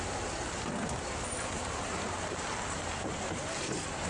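Steady outdoor street noise, a rushing hiss and low rumble, with a few short knocks: one at the start, one about a second in, and two in the last second.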